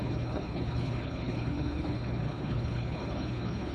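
Kenmore refrigerator compressor running with a steady low hum and a fine, rapid buzz.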